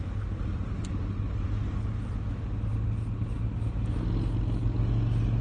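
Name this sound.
boat engine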